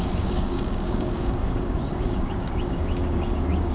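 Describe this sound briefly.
Open-air river ambience: a steady low wind rumble with a faint steady hum under it, and many light, quick chirps or ticks throughout.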